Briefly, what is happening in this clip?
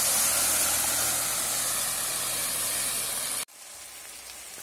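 Mahindra Bolero 4x4 working its engine under load as it drives through deep mud and puddles, its tyres churning and splashing.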